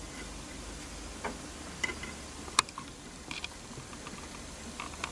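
A few sparse light clicks and ticks of small metal parts as steel disc springs are fitted by hand onto the end of an ACME lead screw, over a low steady hum.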